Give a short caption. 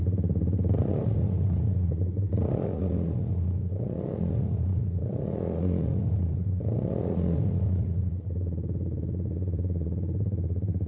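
Yamaha XSR155's single-cylinder engine through an SC Project slip-on exhaust run open, with no dB killer fitted.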